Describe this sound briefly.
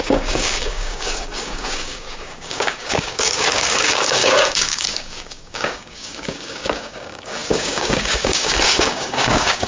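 Clear plastic packaging bags crinkling and rustling in irregular bursts as a boxed sound card and its plastic-wrapped cable are unpacked by hand, with small clicks and taps in between.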